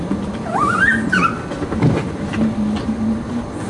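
A seven-week-old Chihuahua puppy gives one short, high whine about half a second in, rising in pitch and then wavering. A soft click follows shortly after.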